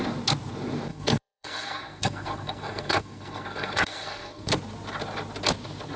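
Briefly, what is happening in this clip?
Small magnetic balls snapping and clicking together as they are placed, sharp clicks at irregular intervals.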